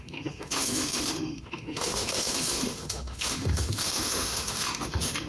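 Aluminium foil food wrappers crinkling and crackling in irregular bursts as hands move food about on them.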